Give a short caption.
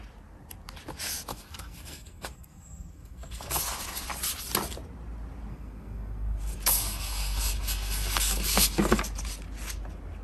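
Paper packaging being rustled and torn open by hand, in irregular bursts with a few sharp crackles.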